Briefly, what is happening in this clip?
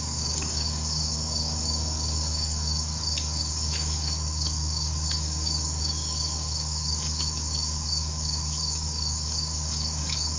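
Insects chirping in a steady, high, evenly pulsing chorus.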